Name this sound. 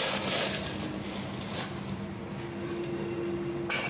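plastic wrap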